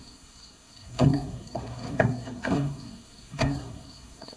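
A thread-cutting tap being turned by wrench in a tractor manifold: about five sharp metallic clicks with short creaks, the tap biting and cutting new threads. Crickets chirp steadily underneath.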